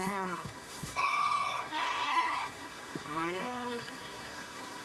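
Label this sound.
sheep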